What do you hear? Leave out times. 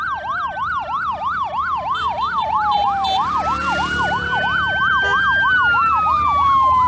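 Police escort sirens, two patterns at once: a slow wail that jumps up, holds.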